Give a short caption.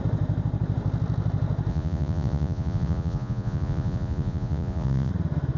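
Snowmobile engine and track running at speed, with a loud rush of wind on the microphone.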